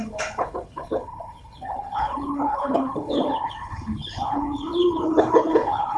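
Chickens clucking, a Bangkok gamecock and a hen, in drawn-out calls of about a second each, with faint high chirps over them.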